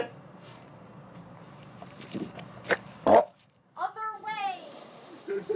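A man drinking a cup of ranch-dressing soda, then a loud gagging noise from his throat about three seconds in, followed by a drawn-out voiced throat sound that bends in pitch: his reaction to the foul taste.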